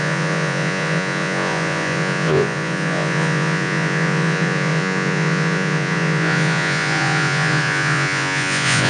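Juiceman electric juicer's motor running with a steady hum as produce is pushed down the feed chute and shredded. Two sharp knocks come about two and a half seconds in and near the end; after the second the hum briefly drops, then steadies.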